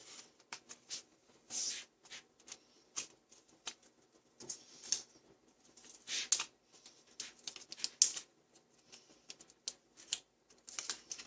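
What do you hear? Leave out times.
Hands handling a large photo print and its backing sheet on a laminator table.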